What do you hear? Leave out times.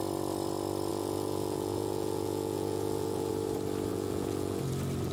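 125cc motorcycle engine running while being ridden.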